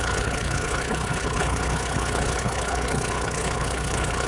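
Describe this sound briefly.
Countyline 25-ton log splitter's small gas engine running steadily at speed.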